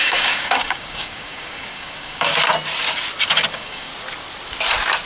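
Disposable aluminium foil pan being handled: a few scattered light clicks and crinkles, with a short cluster of them about halfway through.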